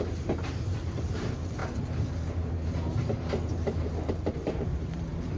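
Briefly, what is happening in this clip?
Detachable gondola cabins rolling through the lift terminal: a steady low machine hum with irregular clacks and knocks as the cabins move along the station's rails and rollers.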